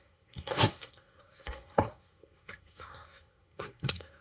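Footsteps on loose rubble and debris: irregular crunches and scrapes, about one a second.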